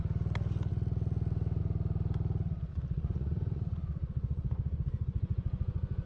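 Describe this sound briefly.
Motorcycle engine running steadily as it is ridden, a low, evenly pulsing drone with a few brief dips in level.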